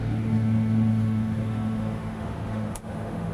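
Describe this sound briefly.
Low steady motor hum over outdoor background noise, like a vehicle engine or road traffic.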